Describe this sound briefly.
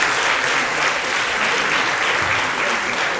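A moment's hush.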